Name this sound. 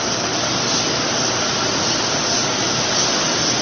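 spray gun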